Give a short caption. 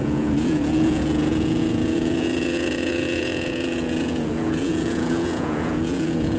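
Suzuki LT250R quadracer's two-stroke engine running hard at speed, a steady high drone.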